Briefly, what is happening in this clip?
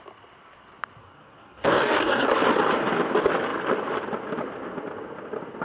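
Close thunderclap.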